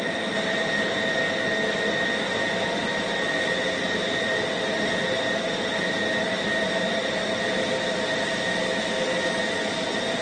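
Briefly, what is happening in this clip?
Electric meat band saw running steadily as its blade cuts through blocks of pork, a constant mechanical whine that holds level throughout.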